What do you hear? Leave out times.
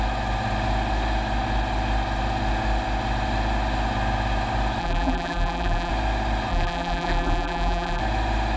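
County 1454 four-wheel-drive tractor's diesel engine running steadily under load while pulling a four-furrow reversible plough, heard close up beside the engine. The engine note holds constant throughout.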